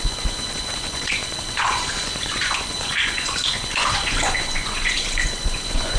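Water splashing and dripping in a bathroom sink as a face is rinsed with cupped hands: a scatter of small irregular splashes and drips, with a few low knocks near the end.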